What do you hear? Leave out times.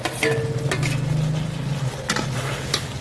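Paneer cubes and chilli sauce being stirred and tossed in an iron kadai with a perforated metal ladle: irregular scraping and clinking of the ladle against the pan over a low sizzle.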